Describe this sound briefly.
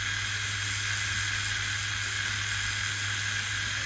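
Cartridge tattoo machine with a 5RL needle running at 7.5 volts, a steady buzz while whip shading.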